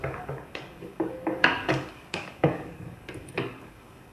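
Steel hooks of a coil spring compressor clinking and knocking against a strut's coil spring as the tool is positioned on it: a string of irregular, separate metallic clicks and clanks.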